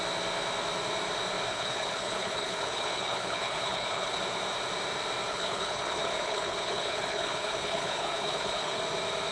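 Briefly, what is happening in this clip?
Plastic reprocessing line for making pellets (dana), running steadily: motors and machinery drone without a break, with a steady high whine over the top.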